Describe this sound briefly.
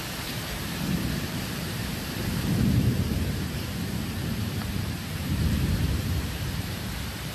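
Thunderstorm with steady rain and rolling thunder.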